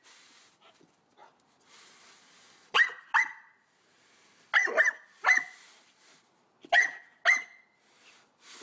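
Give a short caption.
Pit bull puppy barking: short, sharp, high-pitched barks in clusters of one to four.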